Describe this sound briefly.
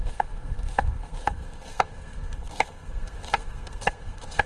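Knife slicing an onion thin on a cutting board.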